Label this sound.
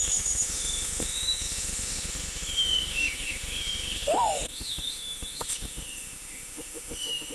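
bird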